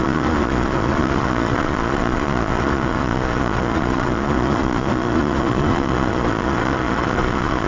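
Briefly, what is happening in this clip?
Lotus Elise's mid-mounted four-cylinder engine and tyre noise heard from inside the cabin while cruising, a steady engine note over road rumble.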